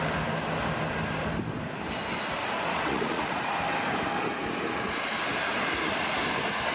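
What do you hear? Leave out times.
A Hohi Line diesel railcar pulling out of the station.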